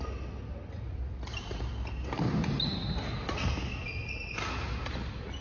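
Badminton rally: several sharp cracks of rackets striking the shuttlecock, with short high squeaks of court shoes on the wooden floor as the players move.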